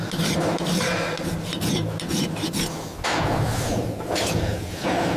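A hoof rasp scraping across a cow's hoof wall in repeated strokes, with small clicks and ticks. There are two longer scrapes in the second half.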